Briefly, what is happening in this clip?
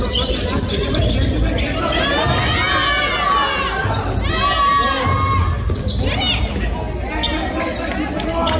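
Basketball bouncing on a hardwood gym floor during play, with repeated short thuds.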